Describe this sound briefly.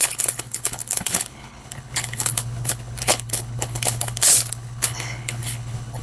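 Plastic packaging of a set of craft cutting dies being opened and handled: irregular crinkling, rustling and clicks.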